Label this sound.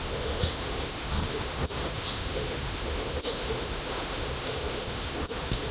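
chirps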